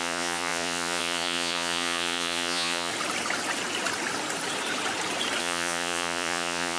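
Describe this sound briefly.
Steady rush of a running stream, even and unbroken.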